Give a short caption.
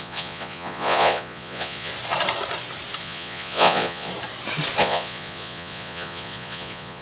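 Miniature pinscher eating dry kibble from a stainless steel bowl: irregular metallic clinks and clatters of kibble against the bowl.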